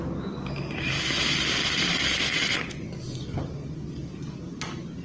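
A dripping atomizer with an Alien Clapton coil, fired at about 45 watts on a Voopoo box mod, hissing for about two seconds as a puff is taken, with a faint crackle of e-liquid on the coil. A few faint clicks follow.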